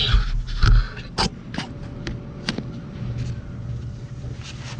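Handling noises while working under a truck: a brief rustle, then a handful of sharp clicks and taps of metal parts and tools. The loudest comes about a second in, and a few fainter ones follow.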